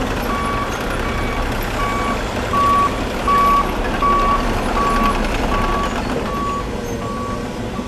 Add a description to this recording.
Men and machines resurfacing the road. Recorded with a Sound devices Mix Pre 6 II and 2 Sennheiser MKH 8020s